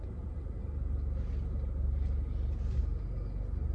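Steady low rumble of a car's idling engine heard inside the cabin, with faint crunchy chewing of crispy fried chicken nuggets.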